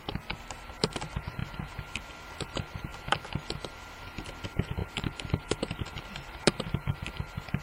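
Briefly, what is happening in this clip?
Computer keyboard typing: irregular runs of faint keystroke clicks.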